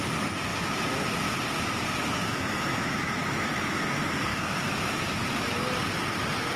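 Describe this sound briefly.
Swollen floodwater rushing over a concrete river weir and churning into white water below, a loud, steady rush.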